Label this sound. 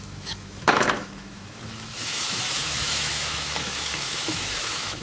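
frying food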